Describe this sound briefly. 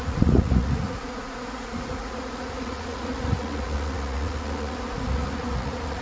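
A honey bee swarm buzzing in the air around its new hive: a steady, dense hum of many wings, which the beekeeper calls noisy though the bees are calm.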